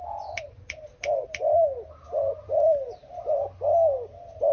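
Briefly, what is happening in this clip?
Malaysian-line spotted dove cooing.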